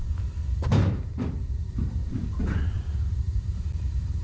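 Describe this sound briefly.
Steady low rumble of a Burnham gas boiler firing, with several clunks and knocks from handling.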